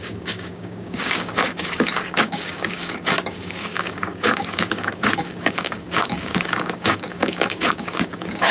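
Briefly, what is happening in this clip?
Hands crushing a cracked, dried crust of clay, which gives off many small crackles and crunches.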